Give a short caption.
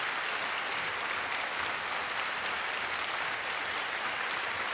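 Audience applauding steadily in a concert hall as a band performance ends.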